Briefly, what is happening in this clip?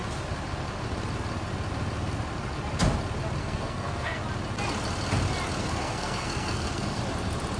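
Street traffic close up: the low, steady run of large buses' diesel engines idling, with motorcycles passing close by and voices in the background.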